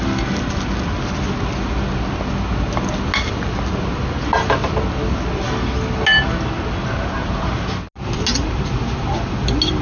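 A ceramic plate and spatula clinking against a nonstick frying pan as cooked food is slid out of the pan onto the plate. A few sharp clinks come a second or two apart over a low steady background, and the sound cuts out briefly twice near the end.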